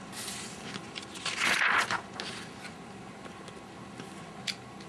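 A short rustle of a paper book page being handled, about two seconds in, with fainter rustling before it and one sharp click near the end.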